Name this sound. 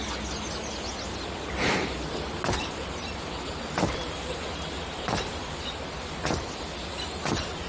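footsteps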